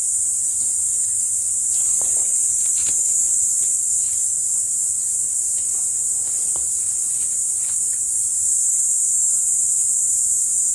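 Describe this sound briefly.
Steady high-pitched insect chorus.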